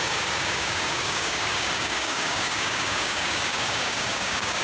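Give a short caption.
Steady, unbroken rush of water from a rocky mountain stream and waterfall.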